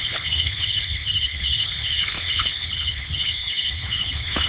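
Night insects calling: a steady high chirping in short groups of about three quick pulses, repeating about two and a half times a second, over a constant high insect chorus, with a few faint ticks.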